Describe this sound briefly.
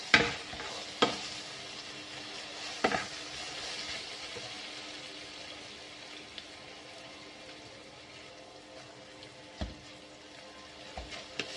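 Chicken strips sizzling in a nonstick wok while a wooden spatula stirs them, scraping and knocking against the pan.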